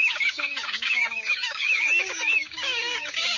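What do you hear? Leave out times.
Eurasian coots and garganeys calling together, many birds at once: a fast, high chatter over lower calls that rise and fall. The calls are spliced together as a layered lure recording for waterbirds.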